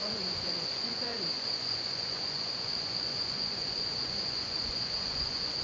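Steady high-pitched insect trill, unbroken throughout. A low rumble of wind or handling on the microphone comes in right at the end.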